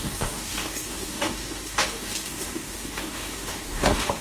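Bread cubes frying in olive oil in a pan on a gas hob: a faint steady sizzle, with a few light knocks and a louder one about four seconds in.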